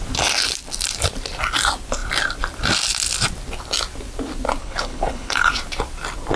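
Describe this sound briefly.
Eating a chocolate whipped-cream croffle: crunching bites into the croissant waffle.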